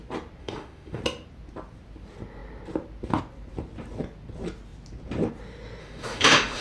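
Metal palette knife scraping and tapping as it spreads and textures modelling paste on a canvas: a string of short scrapes and taps, with one longer, louder scrape late on.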